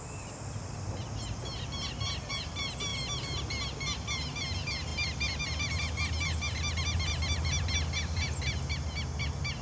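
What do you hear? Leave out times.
Wild birds calling and chirping in short bouts of quick swooping notes over a steady high-pitched drone.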